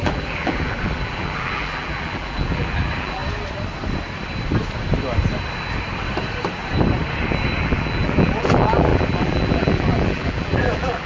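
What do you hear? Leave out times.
Steady rumble of jet aircraft engines with a faint high whine running through it, under indistinct voices.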